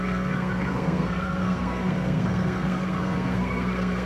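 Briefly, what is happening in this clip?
Loud noise-art soundscape.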